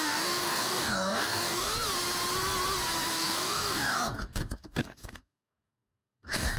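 FPV racing drone's brushless motors and propellers whining loudly, the pitch rising and falling with the throttle. About four seconds in, the whine breaks into a few crackles and cuts off, and a short burst of motor noise comes near the end.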